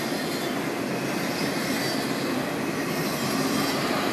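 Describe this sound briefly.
CN freight train cars rolling past close by: a steady rumble of steel wheels on rail.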